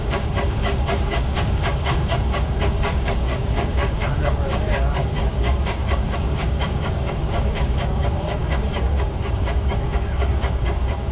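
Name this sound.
steam locomotive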